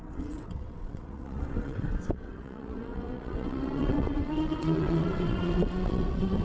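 E-bike electric motor whining, its pitch rising slowly as the bike picks up speed from about two and a half seconds in, over a low wind rumble on the microphone. A sharp click sounds about two seconds in.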